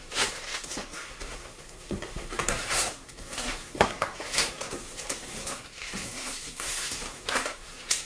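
Cardboard box being opened by hand: faint, irregular rustling and scraping of the flaps, with scattered light knocks and a card being pulled out.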